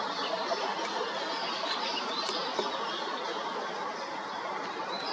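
Short, high bird chirps repeated over a steady background hiss, with a single sharp click about two and a half seconds in.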